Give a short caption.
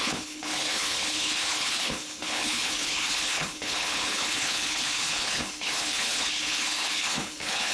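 Bestarc BTC500DP plasma cutter cutting rusty expanded steel mesh: a loud, steady hiss of arc and air with a hum underneath.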